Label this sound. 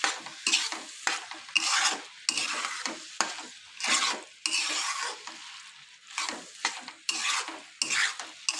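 stirring spatula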